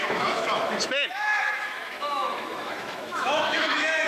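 Voices of spectators and coaches calling out in a school gym, with one loud, short shout about a second in and more calling near the end.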